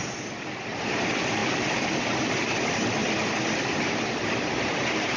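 Storm wind and driven rain from a waterspout lashing the house: a steady rushing noise heard from indoors.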